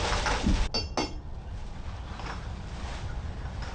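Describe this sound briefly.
Pots, dishes and utensils knocking and clinking at irregular intervals, some clinks ringing briefly, over a steady low rumble.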